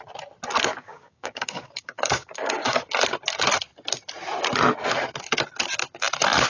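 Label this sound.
plastic packaging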